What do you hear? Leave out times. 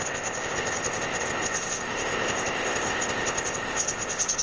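Electric nail drill (e-file) running, its bit grinding gel off a fingernail: a steady high whine with a scratchy filing noise that flickers as the bit is worked over the nail.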